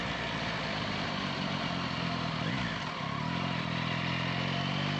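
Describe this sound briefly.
Yamaha Tracer 9 GT's three-cylinder engine running at steady revs under heavy wind and tyre rush.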